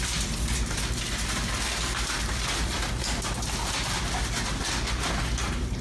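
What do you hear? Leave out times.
Entlebucher puppies' paws and claws pattering and scrabbling on a hard floor, many small irregular clicks and taps.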